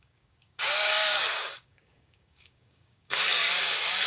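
Small DC motor of an old Craftsman cordless screwdriver running on a bare 18650 lithium cell wired straight to it, a test of the new power source. It runs for about a second, stops, then starts again near the end and keeps running.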